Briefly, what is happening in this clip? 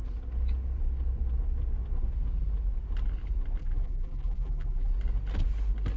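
Cadillac CTS heard from inside the cabin as it moves off: a steady low engine and road rumble, with a few light knocks.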